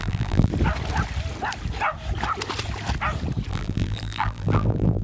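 Dogs barking over and over in short, sharp barks, about two or three a second, over the splashing of dogs swimming through shallow water.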